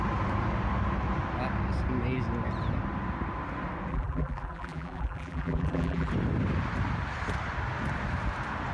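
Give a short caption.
Outdoor rumble of wind on the microphone under a distant engine drone, whose faint hum falls slowly in pitch as it passes.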